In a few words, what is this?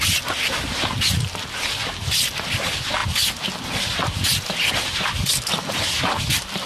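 dog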